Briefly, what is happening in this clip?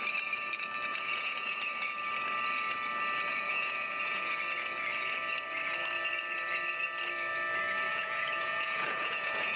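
Heavy drag chains clattering along a shipyard slipway as the launched ship pulls them. Several steady high tones are held over the clatter.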